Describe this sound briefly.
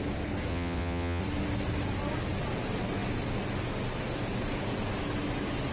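Street traffic noise: a steady low hum of vehicle engines running nearby, with an even wash of road noise.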